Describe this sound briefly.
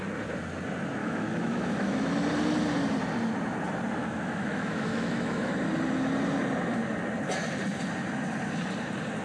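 A moving vehicle heard from on board: a steady running rumble with a droning hum.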